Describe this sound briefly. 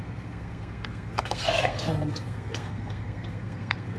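Spoon scraping thick cupcake batter into paper cases in a metal muffin tin: soft scrapes and light clicks over a steady low hum.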